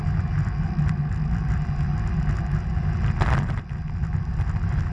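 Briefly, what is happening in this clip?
Steady driving noise from a moving road vehicle.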